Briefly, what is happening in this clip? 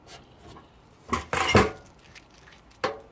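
Thin sheet-metal tool box being handled: soft rubbing and small clinks while it is wiped with a cloth.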